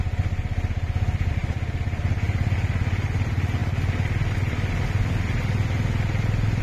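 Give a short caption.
Motorcycle engine of a Cambodian tuk tuk running steadily as it rides along a wet street, with road noise.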